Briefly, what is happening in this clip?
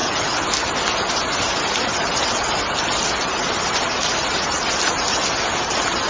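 Steady rain falling, an even hiss with many scattered sharper drop hits.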